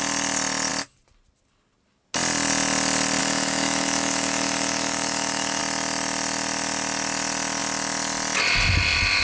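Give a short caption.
Pittsburgh 8-ton air-over-hydraulic long ram's air-driven pump running steadily as it pushes the tube bender through a bend toward 90 degrees. The sound cuts off abruptly several times.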